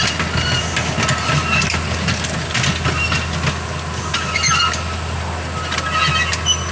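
Cane bins of a narrow-gauge sugar-cane train rolling past, with irregular clicks and clanks of the wheels over the rail joints, short high squeals and a steady low rumble. It eases off slightly as the train draws away.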